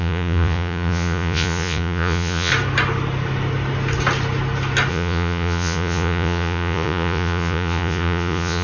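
A steady low hum, with a few faint light clicks of small objects being handled.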